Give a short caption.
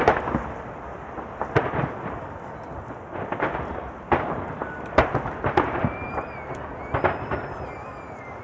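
Aerial firework shells bursting in a dense barrage.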